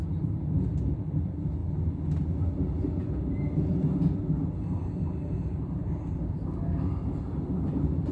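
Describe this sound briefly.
Steady low rumble of a moving passenger train heard from inside the carriage.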